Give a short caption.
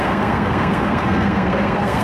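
Running noise of an E5 series Shinkansen train heard inside its passenger cabin: a steady, loud rushing noise with a constant low hum underneath.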